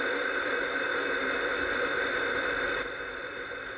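Portal One ghost box output: a steady hiss of static with a constant high whine and a rough, fluttering layer beneath. It drops somewhat in level about three seconds in.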